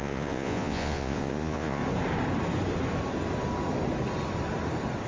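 Cessna Citation Longitude business jet climbing out after takeoff: the steady rumble of its twin turbofans, fading near the end.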